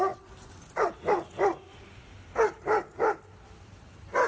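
German Shepherd barking at an inflatable Halloween ghost decoration: about nine sharp barks, mostly in quick runs of three with short pauses between the runs.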